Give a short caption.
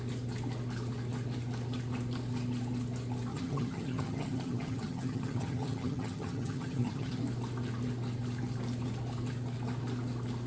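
Washing machine running with water rushing through it over a steady electric motor hum.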